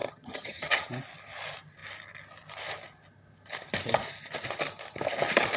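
Plastic food packaging crinkling and rustling as it is unwrapped by hand, with a short lull about two and a half seconds in before the crinkling grows louder again.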